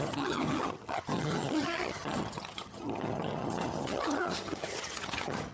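Luggage being packed and handled: rustling, knocking and clattering of a suitcase and its contents, with frequent sharp knocks.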